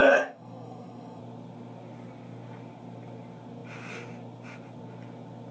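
A young man gags loudly, one short strained retching heave with his voice in it, at the very start. About four seconds in comes a short, faint breathy sound, over a steady low background hum.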